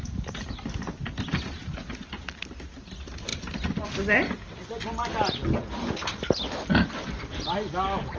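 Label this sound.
pig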